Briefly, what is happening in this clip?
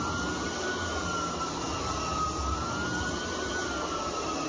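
Super 7R floor edger sanding hardwood flooring along the baseboard: a steady, loud motor whine that wavers slowly up and down in pitch, over the grinding hiss of the sanding disc.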